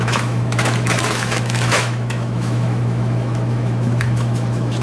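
Scattered knocks, clicks and rustles of food and kitchenware being set out on a countertop, the sharpest knock about two seconds in. Under them runs the steady low hum of a running dishwasher.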